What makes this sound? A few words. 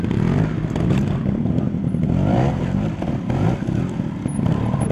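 motorcycle engine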